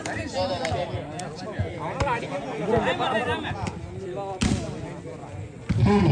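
Chatter of players and onlookers around an outdoor volleyball court, with a single sharp smack of a volleyball a little past halfway. Near the end a man talks loudly close by, over a brief high whistle tone.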